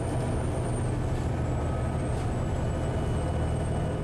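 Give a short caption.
Volvo D7C Euro 2 diesel of a Volvo B7TL double-decker bus running steadily at an even engine note with no gear changes, heard from inside the upper deck.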